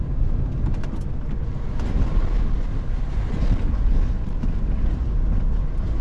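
Steady low engine and road rumble of a truck on the move, heard inside its cab, with some rough noise that may be wind on the microphone.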